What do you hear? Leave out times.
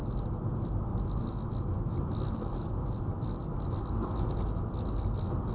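Car being driven.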